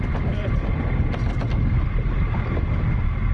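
Small-boat outboard motor running steadily with the boat under way, a low rumble with a constant whine, and wind buffeting the microphone.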